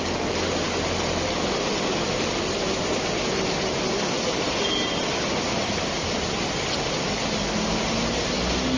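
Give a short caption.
Heavy monsoon rain pouring down on a street and running off the road: a loud, steady hiss.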